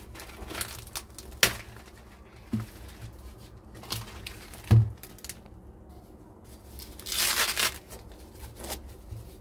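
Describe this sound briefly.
Green husks being torn and peeled by hand from ears of fresh sweet corn: irregular tearing and rustling. There are a few sharp knocks.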